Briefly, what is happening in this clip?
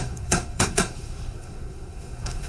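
A metal spoon tapping and clicking against plastic cups while knocking yogurt into a blender beaker.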